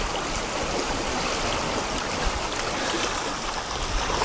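Shallow seawater surf washing and foaming over the rocks at the shoreline: a steady rush of water with no breaks.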